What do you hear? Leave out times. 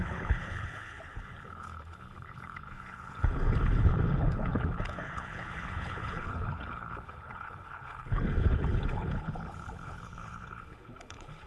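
Scuba diver breathing through a regulator, heard underwater.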